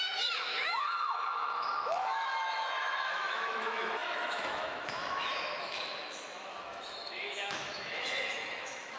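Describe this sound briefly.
Live basketball game sound echoing in a gym: a ball bouncing on the hardwood floor, sneakers squeaking, and players' voices.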